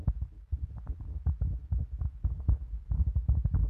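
Low rumble and irregular dull knocks on a handheld phone's microphone, several a second, as it is carried along.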